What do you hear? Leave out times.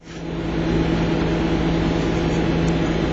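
Steady machine hum with hiss.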